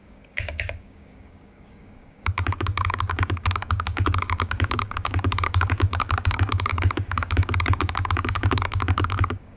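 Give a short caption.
Typing on a CiY Tester 84 mechanical keyboard with lubed KTT Wine Red linear switches and XDA keycaps.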